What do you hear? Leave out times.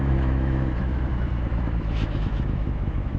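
Large-displacement big-bike motorcycle engine running at low speed in slow traffic, heard from the rider's seat. The revs rise and fall slightly a few times.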